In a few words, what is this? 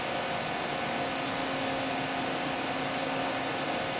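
machining center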